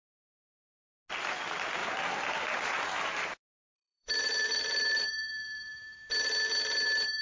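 After a second of silence, a couple of seconds of dense noise like applause. Then a telephone rings twice, each ring about a second long with steady high bell tones that fade away.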